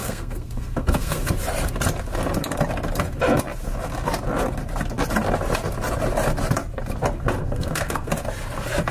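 Hands handling a plastic toy playset in its cardboard box while freeing a small plastic figure: continuous rustling and crinkling with many small clicks and taps.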